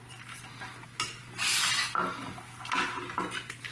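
Metal parts of an aluminium LED flood light housing being handled: a few sharp clinks and a short scrape, over a steady low hum.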